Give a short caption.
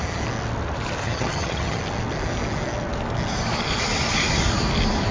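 Wind buffeting the microphone over small waves washing against a rocky shoreline.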